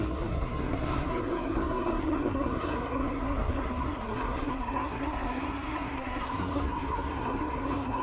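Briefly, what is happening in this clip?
Sur Ron X electric dirt bike's motor whining under way.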